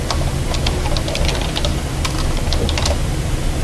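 Computer keyboard typing: a run of irregular, quick keystrokes as a line of code is entered.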